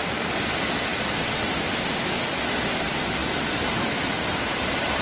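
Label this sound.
river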